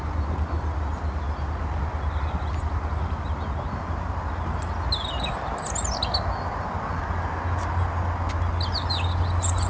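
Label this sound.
bird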